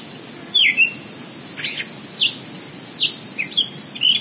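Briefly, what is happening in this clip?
Nature ambience: many short, quick bird chirps scattered throughout over a steady, high-pitched insect drone.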